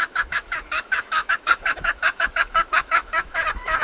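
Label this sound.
animal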